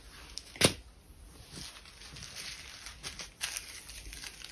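Small plastic zip bags of diamond-painting drills being set down and handled: one sharp tap about a second in, then a few faint ticks and crinkles.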